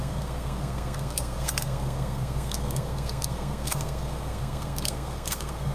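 Steady low hum of an indoor shooting range's ventilation, with a dozen or more light, sharp clicks scattered irregularly through it.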